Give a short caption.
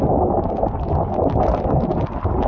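Strong hurricane wind gusting over the microphone: a loud, uneven rumble of wind noise that rises and falls with the gusts.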